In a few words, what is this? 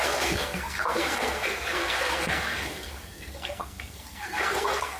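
water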